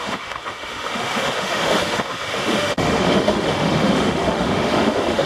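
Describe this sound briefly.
Manx Electric Railway tramcar running along the line, heard from an open-sided carriage: a continuous rumble and clatter of the wheels on the track.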